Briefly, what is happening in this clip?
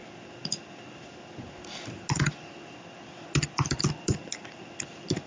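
Typing on a computer keyboard: scattered keystrokes and short quick runs of them, with pauses of near silence between.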